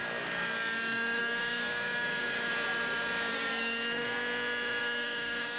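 Radio-controlled model helicopter flying aerobatics. Its engine and rotor make a steady, high-pitched whine of several tones that wavers slightly in pitch as the manoeuvres load it.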